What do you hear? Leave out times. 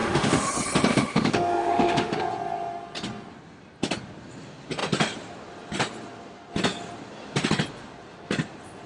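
Norfolk Southern freight train passing close by.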